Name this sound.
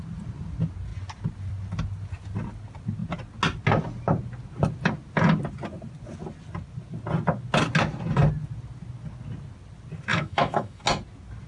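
hand tools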